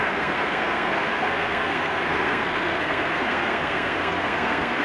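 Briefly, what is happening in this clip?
River water spilling over a low concrete weir and rushing through shallow rapids: a steady, unbroken rush of flowing water.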